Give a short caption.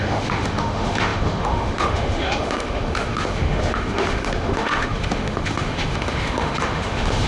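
Irregular sharp pops of pickleball paddles striking plastic balls, many of them from neighbouring courts, with people's voices in the background.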